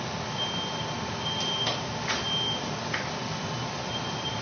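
Household smoke alarm sounding, set off by kitchen smoke: a high-pitched beep that comes and goes in stretches of uneven length, over a steady low rumble, with a few brief knocks in the middle.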